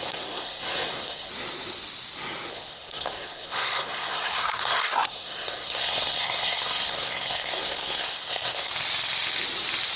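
Footsteps and rustling through dry leaf litter and undergrowth, with twigs snapping and branches brushing past, including one sharp crack a little before halfway. From about halfway on, a steady high hiss runs under the rustling.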